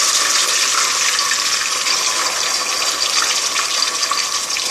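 Chopped onions frying in hot oil in a pot, a steady sizzle.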